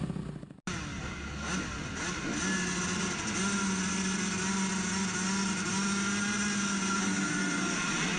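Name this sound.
motocross bike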